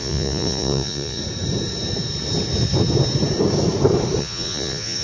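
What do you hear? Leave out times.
Electric Align T-Rex 450 RC helicopter hovering, its motor and rotors giving a steady high-pitched whine.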